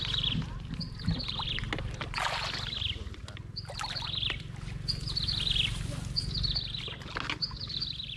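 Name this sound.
animal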